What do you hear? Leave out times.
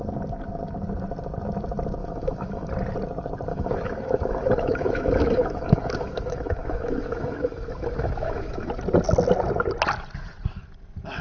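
A boat's outboard motor heard underwater as a steady drone.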